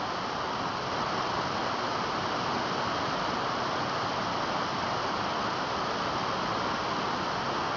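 Waterfall rushing steadily: an unbroken hiss and roar of falling water.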